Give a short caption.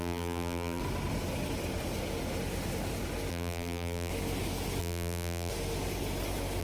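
Sonalika 50 RX tractor's diesel engine running steadily at constant speed, driving a thresher.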